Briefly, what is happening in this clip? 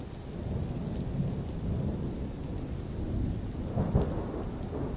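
Thunder rolling over steady rain.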